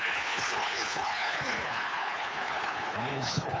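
A stadium crowd cheering and shouting after a goal, with many voices rising and falling over one another.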